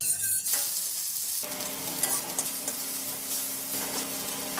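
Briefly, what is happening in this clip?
Vegetables and noodles stir-frying in a hot metal wok: a steady sizzle with a metal spatula scraping and clicking against the pan.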